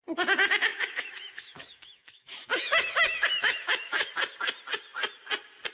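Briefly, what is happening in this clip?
A person laughing hard in long runs of quick, high-pitched laughs.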